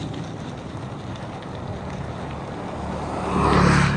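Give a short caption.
Riding noise from a bicycle on a rough, patched road: steady rolling rumble and wind on the microphone.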